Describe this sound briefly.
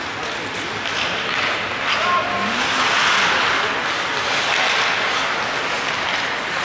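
Ice hockey rink sound.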